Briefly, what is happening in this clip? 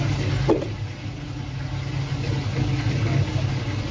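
Steady low hum of a running machine such as a kitchen fan or appliance.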